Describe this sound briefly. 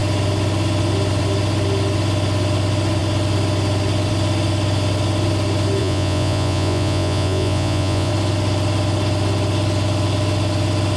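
Air compressor running: a loud, steady mechanical drone with a low hum and several constant tones above it.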